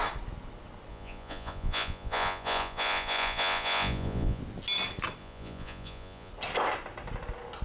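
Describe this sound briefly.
A hammer tapping new pedal bushings into a Porsche 912 pedal cluster housing.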